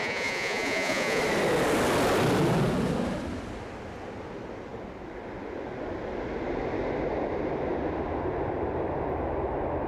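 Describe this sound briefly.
Concorde's four Rolls-Royce/Snecma Olympus 593 turbojets on landing approach: a steady high whine that grows louder as the aircraft nears.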